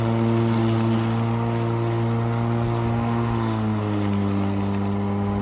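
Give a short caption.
Stihl RMA 235 battery lawn mower's electric motor and blade running with a steady hum while cutting grass.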